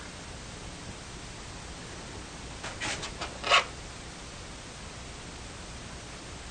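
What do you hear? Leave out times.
Handling noises on a work table: scattered soft clicks and rustles over a low steady hiss.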